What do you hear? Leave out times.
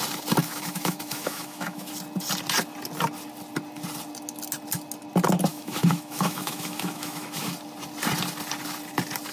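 Bubble wrap crinkling and rustling in irregular sharp clicks as it is wrapped around small cardboard boxes, over a steady low hum.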